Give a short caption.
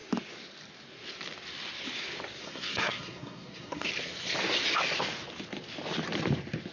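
Nylon webbing strap being handled and pulled along a kayak and truck rack: rustling swishes of the strap sliding, with a few sharp clicks and knocks and a short squeak.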